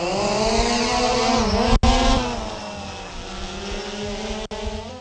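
Small quadcopter drone's propellers whining as the motors spin up and it lifts off, the pitch rising over the first second or so and then holding steady before fading away. The sound drops out briefly about two seconds in and again near the end.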